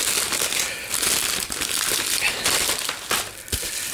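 Plastic packaging crinkling and tearing as a poly mailer bag is torn open and pulled away from a bubble-wrapped box. A few short sharp crackles come in the second half.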